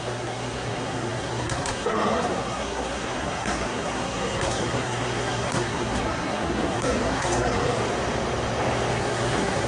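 Patterson Kelly stainless steel twin-shell V-blender running, its shell turning with a steady motor hum. A sharp click comes about every two seconds.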